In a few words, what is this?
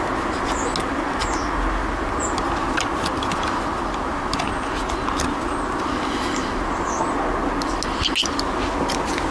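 padlock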